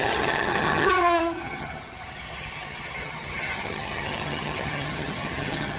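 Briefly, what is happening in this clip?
An Indian Railways WAP-7 electric locomotive sounds two short horn blasts.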